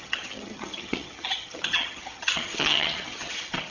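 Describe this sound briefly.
Irregular light taps, clicks and rustles, with a few louder knocks scattered through: handling noises from a baby monkey drinking from a small plastic bottle and a puppy pawing and chewing at a cloth pillow.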